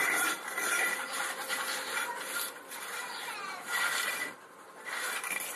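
A loose floor tile being scraped along concrete paving and dirt by a German shepherd dog pushing it with its paws and muzzle: a rough, rasping scrape in uneven strokes, loudest at the start.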